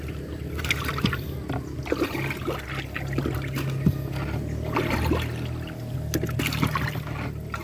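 A wooden board stirring a drum of muddy soil-and-manure solution: uneven sloshing and swishing of the liquid with small knocks, as the mix is stirred until even.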